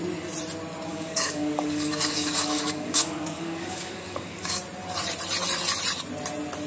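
Spoon stirring and scraping through dry gram flour (besan) and spices in a ceramic bowl: an irregular rasping scrape, several strokes a second.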